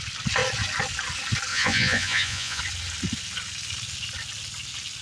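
Hot oil sizzling in a large pot as half-fried whole rabbits are lifted out with a metal skimmer, with a few knocks along the way and a louder burst of sizzle about two seconds in.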